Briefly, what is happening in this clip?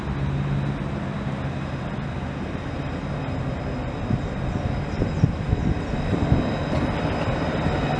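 Alstom Citadis light-rail tram running past close by on grassed track. Its wheels give a run of sharp clicks over the rails as the cars go by, over a steady rumble and a thin high whine.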